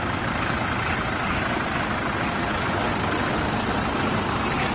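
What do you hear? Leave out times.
Several vintage tractors driving past one after another at low speed, their engines running together in a steady mixed drone.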